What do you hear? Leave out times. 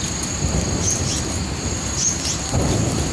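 Insects trilling steadily in the undergrowth.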